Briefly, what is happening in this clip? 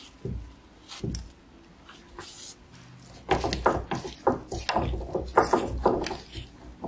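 Metal parts of an old hand drill being handled and worked on a wooden bench during disassembly: irregular clinks, scrapes and knocks.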